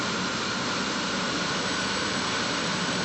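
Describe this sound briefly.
Electric core drill cutting concrete, its motor running steadily under load with a loud, high whine over a rough grinding noise.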